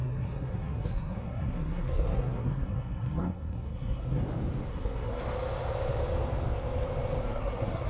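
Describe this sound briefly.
Semi-truck driving: steady diesel engine and road noise, heard from outside the cab.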